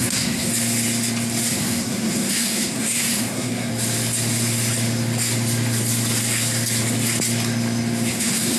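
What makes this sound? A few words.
cloth rustling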